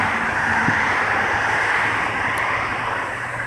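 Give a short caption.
A vehicle passing by.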